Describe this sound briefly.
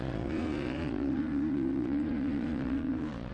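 Motocross bike engine heard from on the bike, its pitch rising and falling again and again as the rider opens and shuts the throttle and shifts gears around the track, over a steady rough noise.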